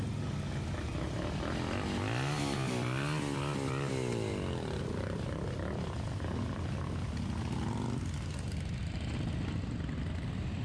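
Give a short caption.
A procession of motorcycles, mostly Harley-Davidson V-twin cruisers, riding slowly past one after another in a continuous low engine rumble.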